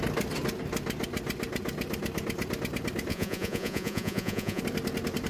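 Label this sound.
tractor engine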